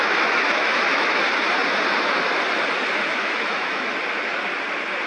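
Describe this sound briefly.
Ocean surf washing up a sandy beach.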